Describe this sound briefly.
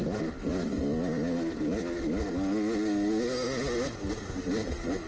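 Yamaha 250 two-stroke dirt bike engine revving up and down repeatedly under hard riding.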